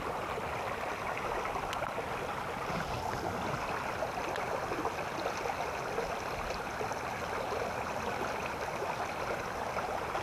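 Shallow brook running over stones, a steady rushing and gurgling of a small riffle. Two sharp clicks stand out over it, a few seconds apart, the second louder.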